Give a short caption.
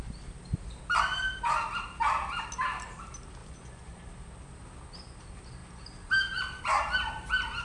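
Puppies yipping and barking in quick runs of short, high-pitched calls during rough play, a short burst early on.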